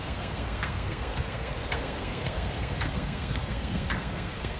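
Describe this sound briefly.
Row of garden fountain jets spraying into a long stone water channel, giving a steady splashing of falling water.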